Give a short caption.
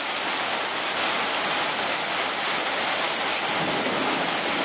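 Heavy rain pouring down onto a paved driveway: a steady, even hiss.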